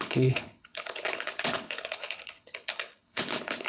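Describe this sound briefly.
Typing on a computer keyboard: rapid, uneven keystroke clicks.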